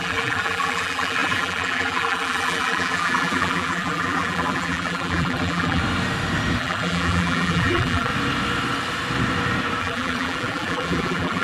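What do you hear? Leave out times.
Kubota combine harvester's diesel engine running steadily as the machine drives along on its tracks.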